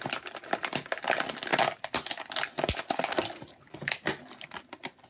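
Toy packaging crinkling and rustling as it is handled, with many small irregular clicks, dying down about three and a half seconds in.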